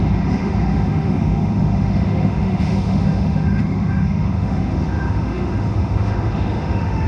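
Automated tunnel car wash machinery running steadily: motors with a low hum, the cloth brushes spinning and water spraying.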